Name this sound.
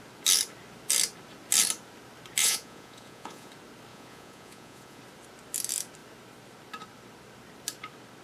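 ratcheting screwdriver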